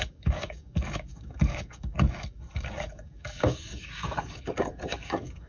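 Sheets of patterned paper and cardstock being handled on a craft table: rustling and sliding, with scattered light taps and one sharper knock a little past halfway.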